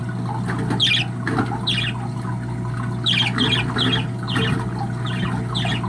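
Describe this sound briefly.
Ten-day-old budgerigar chicks peeping.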